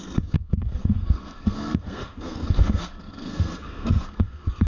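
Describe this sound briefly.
Dirt bike engine revving up and down as it is ridden hard over a rough woods trail, heard close up from the bike. Frequent sharp knocks and clatter come from the bike jolting over bumps and roots.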